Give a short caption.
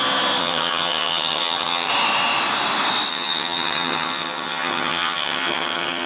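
Propeller airliner's engines running as it taxis past, loud and steady with a high whine and a lower engine note that both slide slowly down in pitch.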